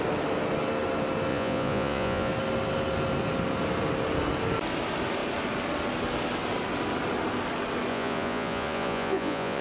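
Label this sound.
paramotor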